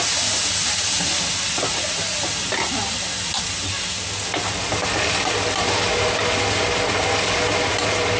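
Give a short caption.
A wooden spatula scraping and stirring vegetables in a hot non-stick pan dry-fried without oil.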